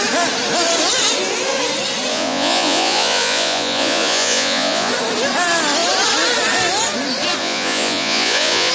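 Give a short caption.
Several 1/8-scale nitro buggies' small two-stroke glow-fuel engines racing together, their high-pitched whines rising and falling as each car revs and backs off through the jumps and corners.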